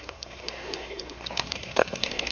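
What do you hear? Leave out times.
Distant airsoft guns firing.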